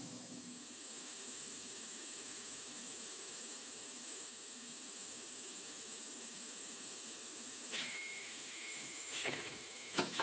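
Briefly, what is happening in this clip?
Northwood CNC router machinery running.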